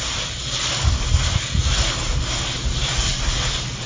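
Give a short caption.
Plastic trowel swishing and scraping over wet acrylic super fine stucco finish on a foam board, in continuous smoothing strokes, with wind rumbling on the microphone.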